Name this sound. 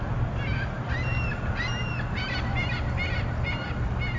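birds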